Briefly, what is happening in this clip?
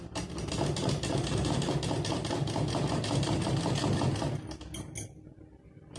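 Sewing machine stitching lace onto a blouse edge: two long runs of fast, even needle clatter with a short pause between them.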